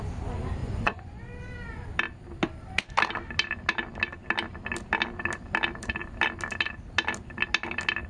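Marbles rolling down a carved wooden track and clicking against each other as they pile up in a hollow, a rapid run of sharp clicks at about four a second that starts about two seconds in.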